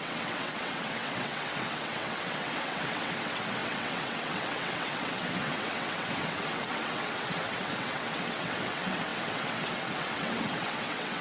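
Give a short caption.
Steady rain falling on a terrace, a dense hiss of countless drop ticks striking a wet wooden table and decking.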